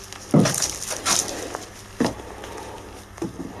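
Handling noise from rubber resistance band loops and cotton work gloves as the bands are fitted over the handles of a hand gripper: a few short rustles and slaps, the loudest about half a second in.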